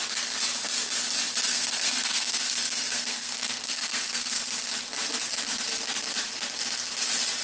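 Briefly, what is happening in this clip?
Gasless flux-core wire welder arc on a snowmobile exhaust pipe.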